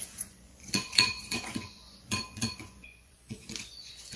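Whisk beating eggs in a ceramic bowl, its wires clinking irregularly against the bowl, several of the clinks ringing briefly.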